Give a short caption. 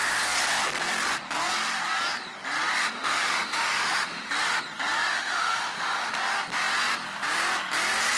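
Supercharged Holden VL Commodore doing a burnout: the engine revs hard, dipping briefly over and over, while the spinning rear tyres screech.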